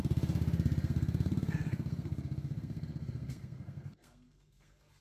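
A small engine running close by with a fast, even putter, cutting off abruptly about four seconds in.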